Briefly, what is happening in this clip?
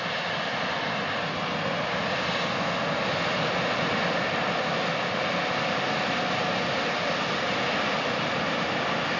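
John Deere S790 combine harvester running while it harvests corn, a steady diesel and machinery drone with a faint whine.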